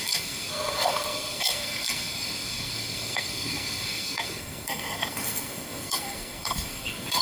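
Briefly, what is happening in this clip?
A steel spoon scraping and tapping spices off a ceramic plate into a ceramic bowl.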